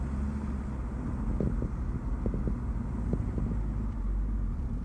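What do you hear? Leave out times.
A Nissan Note e-Power being driven: a steady low drone of road and drivetrain noise with scattered low thumps.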